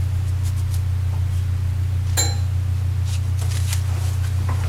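A steady low hum, with a few faint soft handling sounds as a slice of buttered bread is laid onto a cheese slice on a paper plate, including one light click about halfway through.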